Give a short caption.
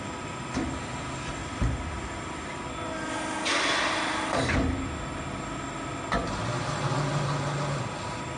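A 63-ton CNC hydraulic press brake running: a steady machine hum, with held whining tones and sharp clunks that recur in a repeating cycle.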